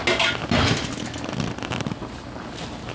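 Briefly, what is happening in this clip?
Adobo braising liquid of vinegar and soy sauce boiling hard in a wok, a steady bubbling crackle.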